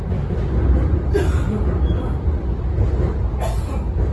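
Beijing Subway Line 1 train running, heard from inside the car: a steady low rumble of wheels on rail, with two brief sharper rail noises, one about one and a half seconds in and one near the end.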